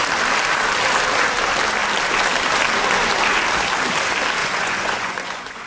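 Audience applauding steadily after a piano performance, the clapping fading away over the last second or so.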